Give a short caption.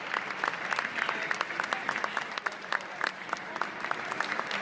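Crowd of spectators applauding, many hands clapping steadily without a break.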